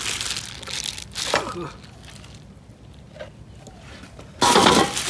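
Thin plastic bags rustling and crinkling as raw lamb is handled: a clear bag crinkles as a lamb leg is pulled out, with a single knock about a second in. Near the end a red plastic bag crinkles loudly as it is opened over a steel basin of bones.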